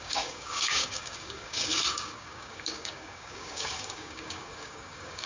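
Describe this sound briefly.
Raw blue swimmer crab being pulled apart by hand during cleaning.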